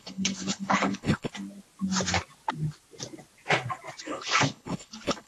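Sheets of patterned craft paper being leafed through and shuffled by hand: a run of faint, brief rustles and swishes as the sheets slide over one another.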